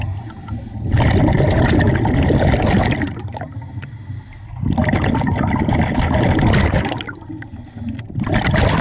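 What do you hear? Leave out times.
Scuba diver breathing through a regulator underwater.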